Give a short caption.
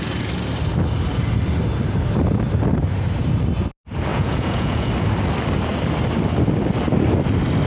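Road traffic heard from a moving motorcycle: the steady low noise of engines and tyres.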